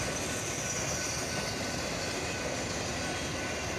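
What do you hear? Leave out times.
Triple Crown RoadRailer freight train rolling steadily past, its trailers running on rail bogies: a loud, even train noise with a thin steady high tone above it.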